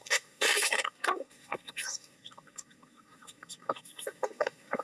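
A short scrape about half a second in, then scattered sharp clicks and taps of small hard objects being handled.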